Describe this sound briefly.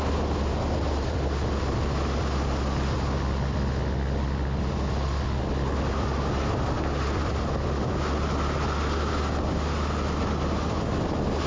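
MAN LE 280 B 4x4 truck driving along a sealed road: a steady diesel engine drone under tyre noise and wind on the microphone.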